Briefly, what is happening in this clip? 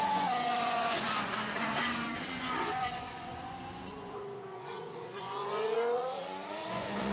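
McLaren MCL34 Formula 1 car's Renault E-Tech 19 1.6-litre turbocharged V6 hybrid engine at speed on track.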